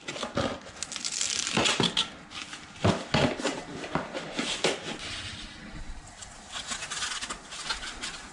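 Sanding discs being handled: a cardboard abrasives box and its packaging rustling and crinkling, with a few sharp clicks and knocks as a disc is taken out and fitted to the sander pad.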